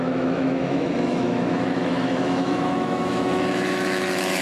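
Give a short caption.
Motocross bike engines racing, revving and changing pitch as the bikes accelerate and shift. The engine note falls and rises several times.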